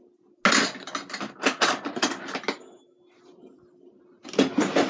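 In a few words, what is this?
metal clinking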